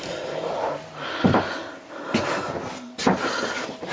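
Handling noise in a small room: a steady rustling, broken by three sharp knocks and clicks as tools and materials are picked up and set down.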